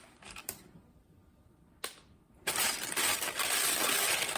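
Loose plastic Lego bricks clattering and rattling as hands rummage through a pile of them in a plastic tub while sorting. A short burst of clatter, a near-quiet pause with one sharp click about two seconds in, then steady rattling again.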